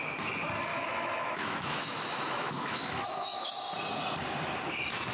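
Volleyball rally in a large, echoing sports hall: the ball is struck several times, each hit a sharp smack, with players' voices in between.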